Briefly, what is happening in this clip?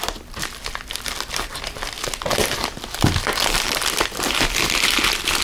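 Plastic poly mailer bag crinkling and rustling in an irregular way as it is handled and opened, with scattered clicks.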